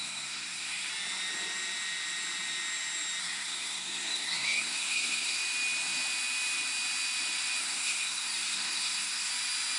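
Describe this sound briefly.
Cordless drill running a small bit to drill a pilot hole into a car's rear spoiler, a continuous high-pitched motor whine.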